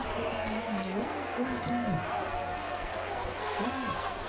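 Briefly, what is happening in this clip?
Basketball dribbled on a gym court floor, with people's voices in the hall.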